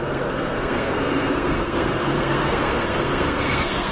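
Motorcycle riding at speed, heard through a helmet-mounted microphone: loud, steady wind and road noise with a low engine drone underneath, while passing close alongside a truck.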